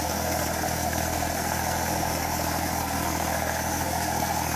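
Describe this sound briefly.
Iseki 3510 small diesel tractor engine running steadily under load as it drags its cage wheels and a levelling board through a flooded paddy.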